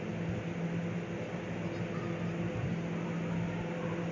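Steady hum of an air-supported sports dome's blower fans, with a few dull thuds and faint voices from the pitch.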